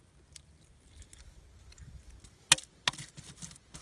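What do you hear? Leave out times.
Bare hands digging and scooping wet mud and clay out of a hole, mostly soft and faint, with a few sharp wet slaps.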